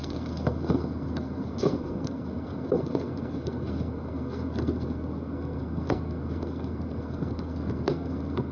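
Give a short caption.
Clear plastic shrink wrap being torn and peeled off a cardboard game box.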